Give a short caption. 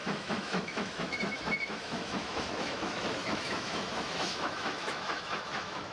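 BR Standard Class 7 'Britannia' two-cylinder Pacific steam locomotive working hard past.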